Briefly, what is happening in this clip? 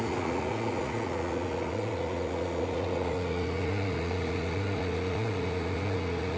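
Beko WM8120 washing machine running, its motor turning the drum through the drive belt.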